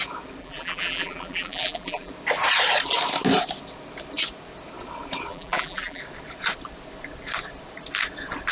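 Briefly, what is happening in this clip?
Card and paper being handled: scattered light taps and rustles as the card panels are lifted, moved and laid down.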